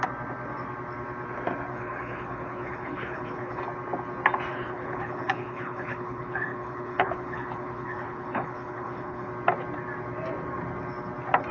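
Scattered light clicks and knocks, about nine in all, as parts are handled and fitted back into an open desktop computer case, over a steady electrical hum.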